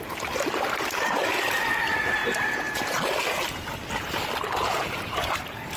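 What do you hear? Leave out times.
Shallow seawater splashing and trickling as a bullmastiff is washed by hand, with scattered small splashes.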